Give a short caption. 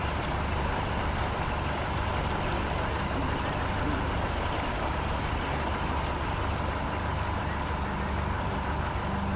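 Steady low drone of a boat engine, with an even hiss of river ambience over it.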